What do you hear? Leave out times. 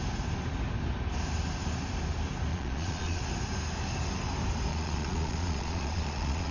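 Philippine National Railways diesel train running with a steady low rumble.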